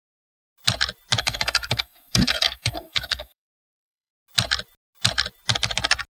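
Computer keyboard typing: two runs of quick keystrokes, the first about two and a half seconds long, then a pause of about a second and a shorter second run.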